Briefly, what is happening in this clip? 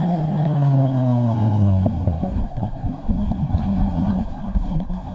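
Corvette V8 running through its stock NPP exhaust.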